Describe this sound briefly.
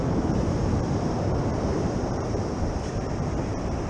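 Ocean surf washing onto a sandy beach, with wind rushing over the microphone.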